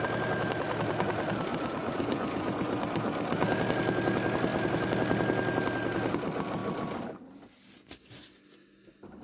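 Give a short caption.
Bernina sewing machine running fast while free-motion quilting, the needle stitching rapidly with a steady motor whine that rises and falls a little as the speed changes.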